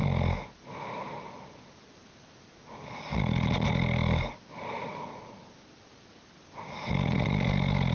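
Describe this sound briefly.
Rhythmic snoring.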